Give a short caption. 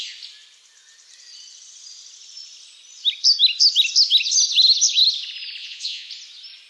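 A songbird singing.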